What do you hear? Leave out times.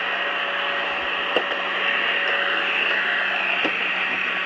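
Pure Clean robot vacuum running on carpet.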